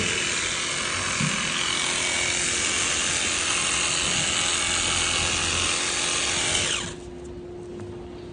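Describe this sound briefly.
A small cordless power tool runs steadily while held to a cow's lower leg.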